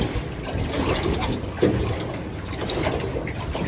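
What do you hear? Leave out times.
Hull of a Poleson 16 aluminium boat running through a light chop. Water splashes and rushes along the hull.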